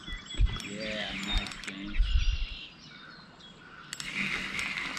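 Songbirds chirping and singing over outdoor noise, with a few soft low bumps and a short hissing rush near the end.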